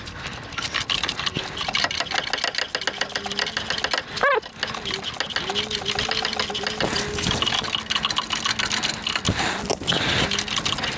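Socket ratchet clicking rapidly and steadily as it is worked back and forth, bolting in a new serpentine belt tensioner.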